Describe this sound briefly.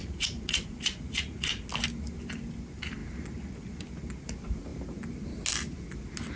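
Small sharp clicks and ticks from a hex driver working tiny bolts out of a 1/24-scale RC crawler's chassis. They come in quick runs with pauses between.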